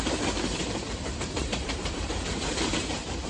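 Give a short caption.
Freight train's boxcars rolling past close by, steel wheels clacking over the rail joints.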